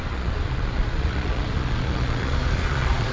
paris, quai de la megisserie, traffic
dense traffic on midday around a place for a monument
cityscapes international - sicaila ambiences and topographic field recordings